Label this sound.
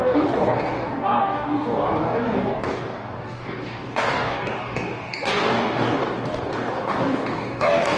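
badminton racket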